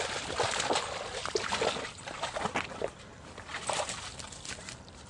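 A golden retriever puppy's paws splashing and sloshing through shallow stream water: a quick string of splashes over the first three seconds, and another short cluster about four seconds in as it climbs out onto the bank.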